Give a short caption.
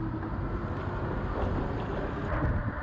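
Electric e-bike hub motor whining as the bike pulls away.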